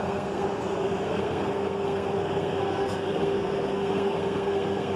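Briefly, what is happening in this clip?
NJ Transit diesel push-pull commuter train of Comet coaches rolling into the station, wheels running on the rails. Later the ALP-45DP locomotive comes alongside and settles into a steady, even hum, its diesel engine running with the train stopped.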